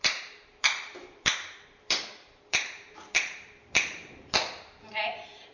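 Tap shoes striking a wooden floor: eight sharp, evenly paced taps, a little under two a second, keeping a steady beat.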